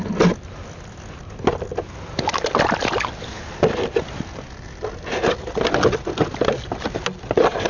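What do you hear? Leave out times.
Hands handling a mud-caked RC truck: scattered clicks, scrapes and wet squelches from its plastic body and the mud around it.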